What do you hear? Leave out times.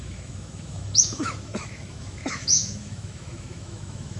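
Bird chirping.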